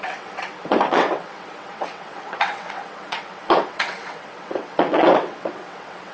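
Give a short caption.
PVC compression-coupling parts being unscrewed and set down on a hard tabletop: irregular plastic clicks and knocks.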